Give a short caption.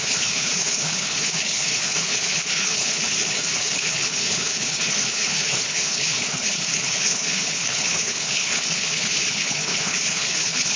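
Whole ka-bāng croakers pan-frying in oil in a nonstick pan: a steady sizzling hiss.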